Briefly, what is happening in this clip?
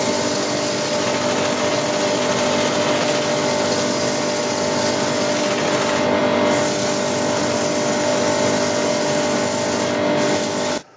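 Wood lathe spinning a thin platter.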